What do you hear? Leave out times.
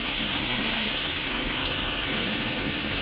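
Sliced onions frying in oil in a stainless-steel pan over a wood fire: a steady, hissing sizzle.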